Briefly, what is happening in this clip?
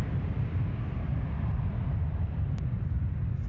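Airbus A320-family twinjet's engines spooling up to takeoff thrust.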